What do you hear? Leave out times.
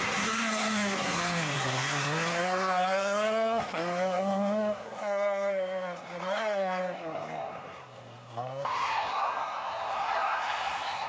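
Citroën C2 R2 rally cars' four-cylinder engines revving hard at full throttle, the pitch climbing and dropping again and again through gearchanges and braking.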